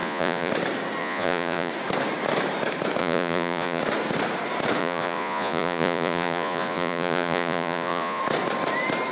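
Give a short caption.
Strings of firecrackers crackling in a continuous rapid run of pops over the steady din of a large crowd's voices.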